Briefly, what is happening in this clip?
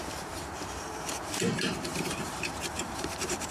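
Metal-on-metal clicks and clinks from locking pliers gripping the parking-brake cable end and lever on a rear disc brake caliper as it is worked to pop the cable off.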